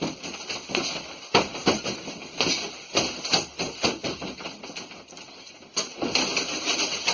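Front kicks striking a freestanding punching dummy, which knocks and rocks on its weighted base: a run of sharp, irregular thuds and knocks, with a second cluster near the end.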